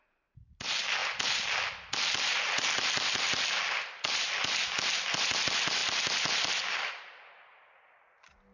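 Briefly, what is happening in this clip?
Ruger 10/22 .22 LR semi-automatic rifle firing several strings of rapid shots, with short pauses between the strings.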